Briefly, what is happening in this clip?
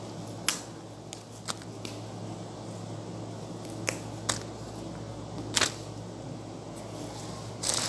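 Fresh mint sprigs handled by hand while being cleaned: a few sharp snaps and clicks as stems and weeds are picked out.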